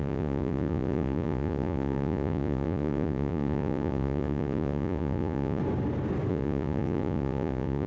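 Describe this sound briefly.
Steady jet noise of a Boeing 787-8 airliner: a constant low rush with a faint steady whine above it, unchanging throughout.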